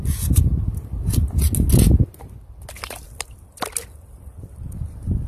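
A knife scraping the peel off a raw potato in quick strokes over a low rumble. This cuts off suddenly, followed by a few soft plops of potato chunks dropped into a pot of water. Near the end comes a short metallic clank from the lid of a cast-iron Dutch oven.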